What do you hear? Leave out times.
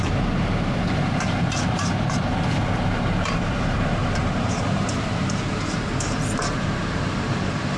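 Beef strips frying in a wok, a steady sizzle, with a spatula stirring and scraping the pan in occasional clicks.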